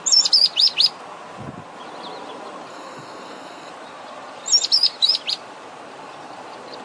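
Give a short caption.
Mousebird calling.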